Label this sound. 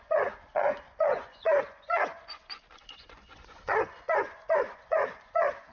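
dog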